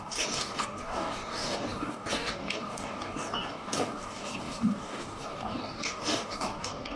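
Close-up chewing and wet mouth sounds of someone eating a boiled dumpling, with irregular small smacks and sharp clicks, the loudest right at the start and at about four and five seconds in.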